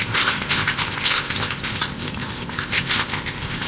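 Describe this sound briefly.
Shiny foil-lined wrapper crinkling and crackling as hands fold and press it closed around an ice cream sandwich.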